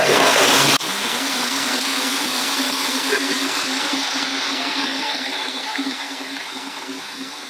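Two countertop blenders, a VAVA and a Ninja, switched on together at full power, very loud as the blades chop vegetables and warm water for soup. About a second in the sound drops abruptly to a steady whirr with a constant hum, growing gradually quieter near the end.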